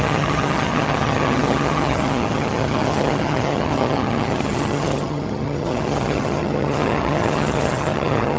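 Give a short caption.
Steady mechanical drone of garment-factory machinery running, with a constant hum and faint occasional clicks.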